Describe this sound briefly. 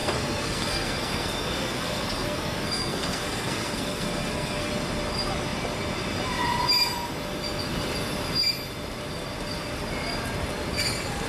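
Passenger coaches of an arriving train rolling slowly along the platform: a steady rumble of wheels on rail with repeated short high-pitched squeals.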